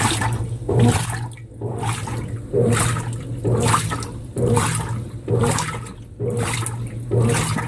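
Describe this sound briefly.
Consul 16 kg top-load washing machine agitating in its rinse.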